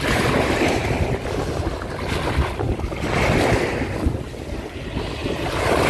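Small Baltic Sea waves breaking and washing up a sandy shore, the surf swelling in a fresh rush every second or two.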